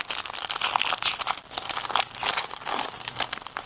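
Foil Pokémon TCG booster pack wrapper crinkling and crackling as it is handled and opened, a fast irregular run of small crackles.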